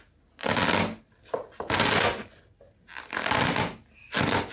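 Hard plastic parts of a suction sit-up bar being twisted and pushed together: four short scraping rasps of plastic on plastic, roughly a second apart.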